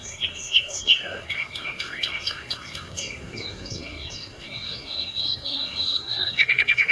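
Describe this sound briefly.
Songbirds singing.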